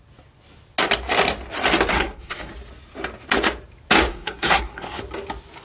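VHS video cassette recorder loading a tape: a run of sharp mechanical clicks and clunks from its cassette mechanism, starting about a second in, with a second loud clatter about four seconds in.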